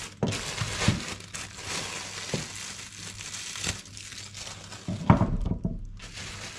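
Plastic roasting bag crinkling as it is handled around a joint of meat and its tied end is snipped with scissors, with a few sharp clicks. A heavier thump about five seconds in.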